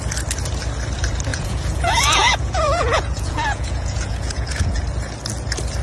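Marmots gnawing on a carrot with small crisp clicks, and a short run of high, wavering squeals about two seconds in, over a low steady rumble.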